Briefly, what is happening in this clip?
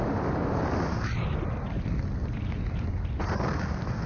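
Wind buffeting a helmet camera's microphone during a descent under an open parachute canopy.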